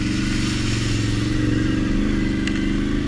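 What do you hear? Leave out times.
2016 Can-Am Renegade 850 ATV's V-twin engine, fitted with a Yoshimura exhaust, running under way and revving up and easing off with the throttle.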